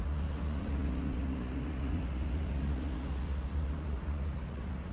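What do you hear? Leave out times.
City street traffic passing on a multi-lane road.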